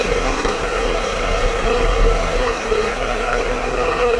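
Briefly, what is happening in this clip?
Yamaha KT100 100cc two-stroke kart engine heard on board, its pitch climbing steadily under acceleration.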